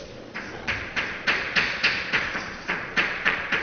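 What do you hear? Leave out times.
Writing strokes tapping on a lecture board: a couple of single taps.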